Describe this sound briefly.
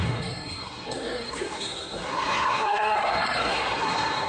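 Gymnasium sound of a basketball game: voices of players and spectators calling and shouting, echoing in the hall, with several louder shouts. A basketball bounces on the hardwood floor now and then.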